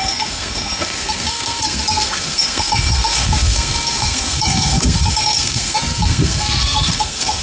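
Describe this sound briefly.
Bells on a grazing flock of sheep ringing and clinking on and off.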